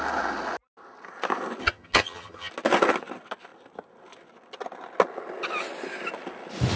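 Skateboard wheels rolling on concrete, with several sharp clacks of the board against the ground. The sound cuts out for a moment about half a second in, and a low rolling rumble picks up again near the end.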